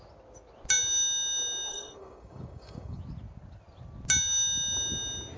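Two identical bell-like metallic dings, about three and a half seconds apart, each ringing high and dying away over about a second.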